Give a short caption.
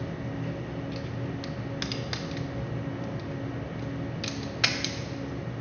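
Scattered light clicks and ticks of small brake lever guard parts handled and fitted together by hand.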